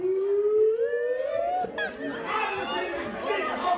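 A single voice, amplified through the hall, holds one long note sliding up about an octave over nearly two seconds. Then the audience chatters and calls out over it.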